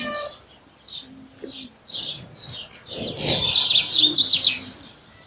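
Small birds chirping in short repeated bursts, with a brief lower call right at the start and a louder, noisier burst of sound from about three to four and a half seconds in.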